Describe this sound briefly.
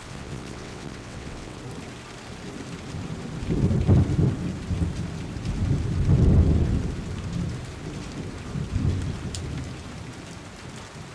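Rain and thunder.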